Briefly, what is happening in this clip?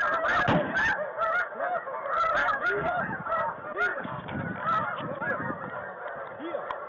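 Snow geese calling: a dense, continuous chorus of many overlapping short honks.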